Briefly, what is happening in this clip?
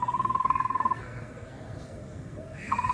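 A bird calling over and over, one whistled note repeated.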